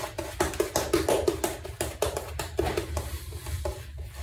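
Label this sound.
shaving brush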